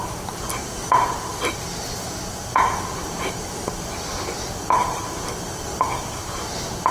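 Carving axe being stropped on a strop loaded with white polishing compound to remove the burr after grinding. Each stroke gives a sharp tap with a brief ring, six in all, about one to two seconds apart.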